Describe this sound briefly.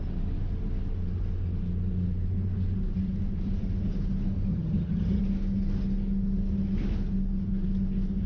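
Moving bus's diesel engine and road noise: a steady low rumble whose engine note steps up and down several times as it changes speed, with a few faint rattles.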